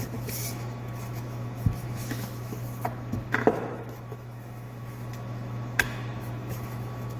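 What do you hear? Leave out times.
A rolling pin rolling out thin dough on a floured worktop: rubbing strokes with about ten irregular sharp knocks as the pin and dough are set down on the counter. A steady low hum runs underneath.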